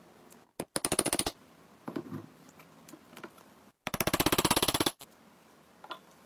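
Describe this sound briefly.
Scattered small metal clicks and taps as the parts of a walking water sprinkler are handled, screwed and fitted together during reassembly: the cast aluminium gear and wheel, a screwdriver, and a bolt through the wheel bracket.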